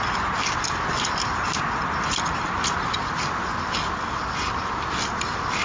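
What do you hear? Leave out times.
Garden hoe being worked through dry soil in a raised bed: irregular short scratchy ticks as the blade moves, over a steady background hiss.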